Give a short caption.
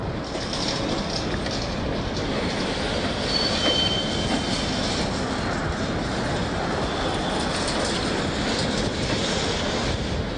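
Freight train cars rolling steadily along the track.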